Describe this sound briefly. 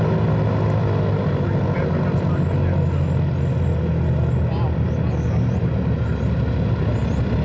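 The Boeing B-29 Superfortress's four Wright R-3350 radial piston engines running on the ground with propellers turning: a loud, steady, many-toned drone.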